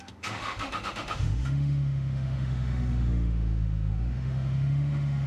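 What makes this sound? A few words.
car exhaust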